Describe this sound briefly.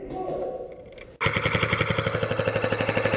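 Airsoft rifle firing one long full-auto burst.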